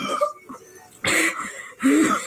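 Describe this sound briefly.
Two girls laughing hard in wheezing, breathless fits, bursts of high laughter broken by short gasps and pauses.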